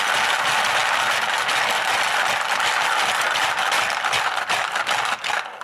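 Hungry Hungry Hippos game in play: the plastic hippo levers hammered rapidly, the hippos' heads clacking in and out and marbles rattling across the plastic board, a dense continuous clatter that stops about five and a half seconds in.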